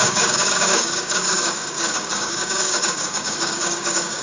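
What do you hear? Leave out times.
Awful noise from a busted laptop.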